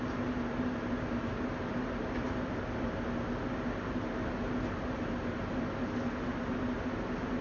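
Airliner cabin noise at cruise: a steady rush of engine and airflow noise with a constant low hum.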